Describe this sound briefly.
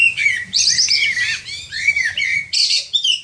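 Dawn chorus of songbirds.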